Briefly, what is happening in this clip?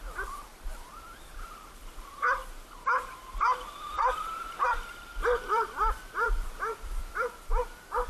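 Several dogs barking over and over, many short barks in quick runs, as they chase a radio-controlled car.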